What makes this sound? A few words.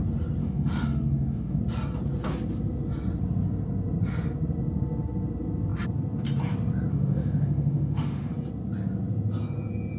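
breathing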